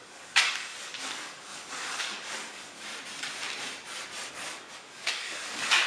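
Chalk writing on a blackboard: a run of short, scratchy strokes, the sharpest about half a second in and near the end.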